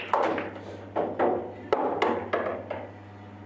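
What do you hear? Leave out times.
Pool break shot.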